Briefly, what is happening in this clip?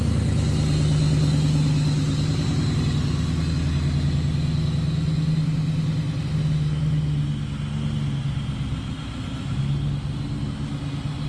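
Supercharged Fox-body Mustang's V8 running steadily as the car is driven up and onto an open car trailer.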